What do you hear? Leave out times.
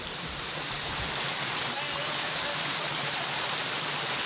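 Steady rushing of a shallow creek flowing over rocks.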